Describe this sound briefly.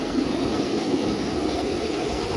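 Steady outdoor rush of moving water, with wind buffeting the microphone in irregular low gusts.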